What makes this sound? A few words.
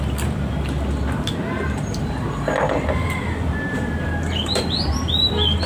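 bird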